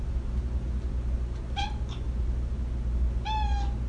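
Brown tabby house cat giving two brief, faint meows: a very short one about two seconds in and a slightly longer one, steady in pitch, near the end.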